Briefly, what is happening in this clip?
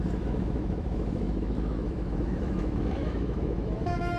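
Several superbike engines running together, revved up and down as bikes pull away.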